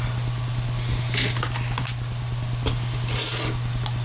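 Small handling noises: a few light clicks and a brief rubbing rustle about three quarters of the way through, as a hand moves toward the solder reel. Under them runs a steady low hum.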